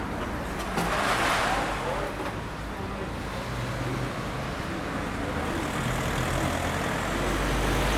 Carinarnica, Nova Gorica, Slovenija - Carinarnica
Posneto pred Carinarnico po koncu prvega dne delavnice.
Gorizia GO, Italy, 5 June 2017, ~19:00